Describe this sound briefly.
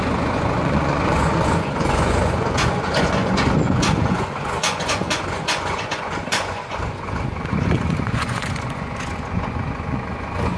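Hindustan tractor's engine running steadily, with repeated clanks and knocks from the hydraulic backhoe attachment working.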